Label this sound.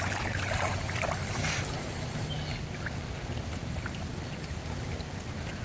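otter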